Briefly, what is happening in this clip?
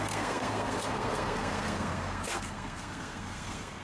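A motor vehicle driving past.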